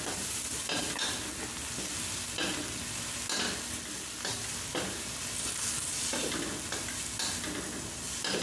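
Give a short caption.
Sliced chillies, shallots and garlic sizzling in hot oil in a stainless-steel wok, with a metal spatula scraping and tapping against the pan at irregular intervals as the spice base is stir-fried.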